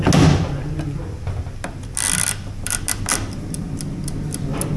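Mechanical ticking from a kitchen appliance while sausages are set to roast, about four clicks a second through the second half. A sharp knock comes just after the start and a short hiss a little after two seconds.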